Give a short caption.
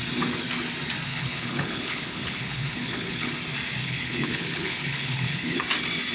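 Automatic flat-die thread rolling machine running at speed, rolling threads onto M10 bolts: a steady mechanical clatter and hum with a faint high whine, and a few sharp clicks.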